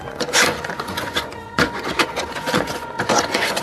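Cardboard box being handled and opened by hand: irregular light taps, scrapes and rustles of the box flaps, with a louder scrape about half a second in.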